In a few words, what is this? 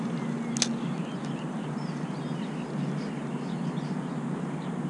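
ambience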